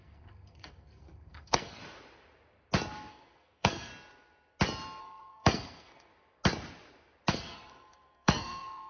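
Ten black-powder shots from Pietta Great Western single-action revolvers in .38 Special, about one a second. Each shot is followed by the ringing clang of a steel target being hit.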